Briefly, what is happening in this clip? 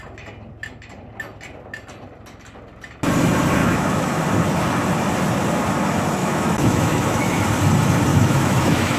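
A tractor engine runs low under a run of sharp knocks, the clatter of plastic harvest bins on its trailer.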